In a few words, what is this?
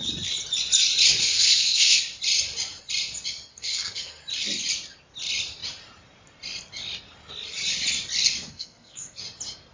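tanager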